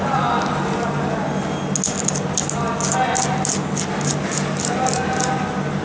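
A quick run of small, sharp clicks, about four or five a second for roughly three and a half seconds, from fingers twisting small metal parts at the threaded connector of an e-cigarette battery.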